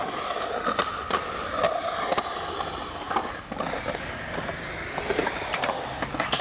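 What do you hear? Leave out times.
Skateboard wheels rolling over a concrete skatepark bowl, a steady rumble that rises and falls as the board carves. Sharp knocks of the board come several times.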